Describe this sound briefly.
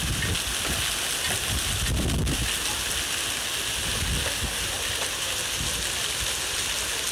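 Hail and heavy rain pelting paved ground, a dense, steady hiss, with low rumbles swelling and fading underneath now and then.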